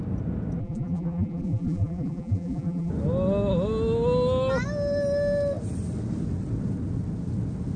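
Steady road and tyre noise inside a car's cabin, driving on a wet expressway. About two and a half seconds in, a person's voice holds a drawn-out, wavering note for about two seconds.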